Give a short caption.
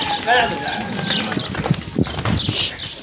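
Sardi sheep moving about on dirt: scattered short scuffs and knocks.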